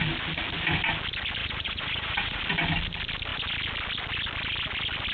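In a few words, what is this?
clicks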